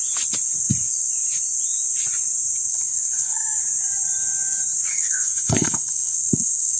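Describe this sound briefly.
A steady high-pitched drone of insects, with about six sharp knocks as a steel pry bar strikes and levers the wooden formwork off a freshly poured concrete column, and short falling bird chirps in between.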